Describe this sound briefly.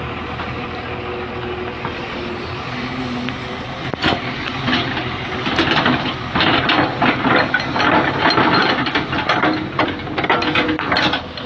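Tata Hitachi crawler excavator's diesel engine running steadily.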